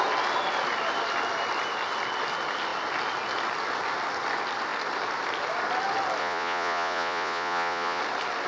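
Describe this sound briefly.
A large audience applauding steadily.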